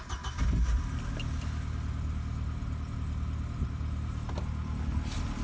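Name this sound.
car engine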